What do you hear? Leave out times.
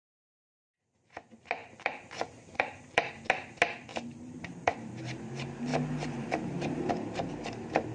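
Kitchen knife chopping onion on a plastic cutting board.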